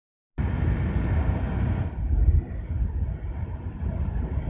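A moving car's road and wind noise heard from inside: a loud, low rumble with rushing air that cuts in abruptly about half a second in and eases a little about two and a half seconds in.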